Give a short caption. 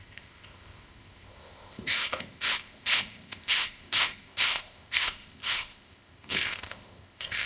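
Socket ratchet wrench on a long extension tightening the engine's water pump bolts.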